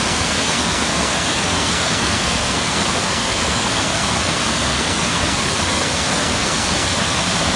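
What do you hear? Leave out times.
McCloud Falls pouring into its plunge pool: a steady, even rush of falling water.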